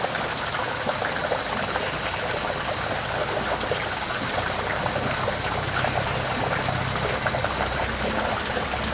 TaoMi Li., 青蛙阿婆的家 Puli Township - Sound of insects
Bird calls, Crowing sounds, The sound of water streams, Sound of insects
Zoom H2n MS+XY
Puli Township, 桃米巷11-3號